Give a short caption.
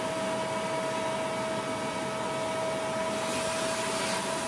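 Vacuum cleaner running with a steady hiss and whine, its pitch shifting now and then as the nozzle works inside an emptied kitchen drawer, with a few brief louder rushes of air.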